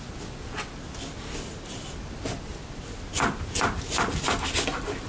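Kitchen knife slicing through a peeled raw potato and knocking on a plastic cutting board. Faint cuts at first, then about five sharp knocks in quick succession a little past halfway.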